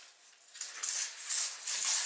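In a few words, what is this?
fabric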